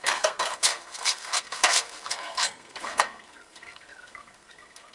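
Metal clattering and scraping: a quick run of sharp knocks lasting about three seconds, then only faint ticks.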